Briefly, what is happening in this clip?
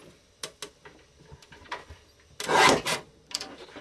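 Paper sticker sheets being slid, shuffled and tapped into place on a paper trimmer: soft rustling swishes and small clicks.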